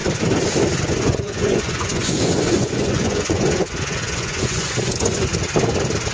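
A boat's engine running steadily, a low rumble with a hiss of water and wind over it.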